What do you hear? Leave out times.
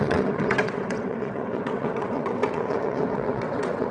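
Custom 24-volt electric children's trike running, its electric motor whining steadily over the rumble of its wheels on asphalt.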